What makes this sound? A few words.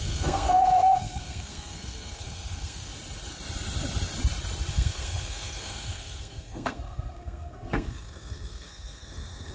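steam locomotive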